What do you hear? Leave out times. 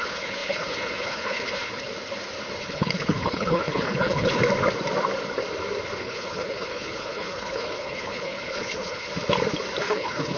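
Scuba diver's regulator heard underwater: a steady watery gurgling rush with three louder bursts of exhaled bubbles.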